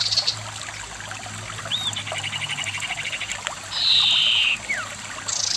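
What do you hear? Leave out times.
Shallow stream running over rocks.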